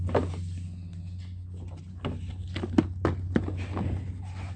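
Irregular plastic clicks and knocks from a Honda Spacy's speedometer housing and glass being pressed and snapped into their retaining clips.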